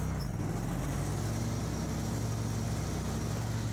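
Cub Cadet commercial zero-turn mower's Kohler Command Pro 25 hp V-twin engine running steadily while the mower drives across the lawn. The engine note shifts briefly about half a second in, then settles.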